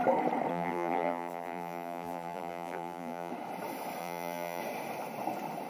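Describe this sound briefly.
Scuba diver breathing through a regulator, heard underwater.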